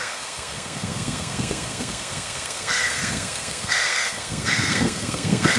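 A crow cawing in short raspy calls, about once a second from about three seconds in. Underneath, a German Shepherd is gnawing and chewing a raw, semi-frozen ostrich neck.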